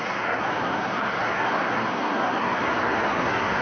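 Road traffic: a steady rushing noise that swells slowly.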